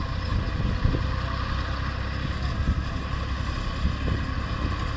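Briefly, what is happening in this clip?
Eicher 480 tractor's three-cylinder Simpson diesel engine running steadily, driving a round straw baler through its PTO, with a continuous low rumble and a steady hum from the machinery.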